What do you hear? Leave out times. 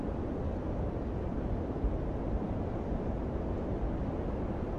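Wind blowing steadily, an even, low-pitched rush of noise with no gusts or breaks.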